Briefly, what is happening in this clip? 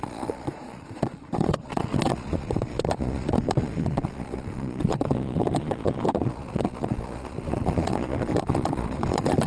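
Wind buffeting the camera's microphone in uneven gusts.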